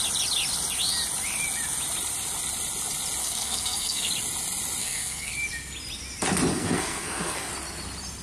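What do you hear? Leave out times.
Songbirds singing repeated rapid trills over the steady splash of water welling up and churning at the surface of a garden pond.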